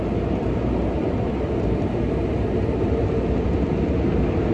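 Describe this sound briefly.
Automatic car wash machinery heard from inside the car.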